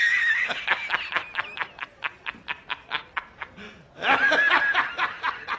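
A man laughing hard: a drawn-out high start, then quick cackles at about five a second that fade away, and a second burst of laughter about four seconds in.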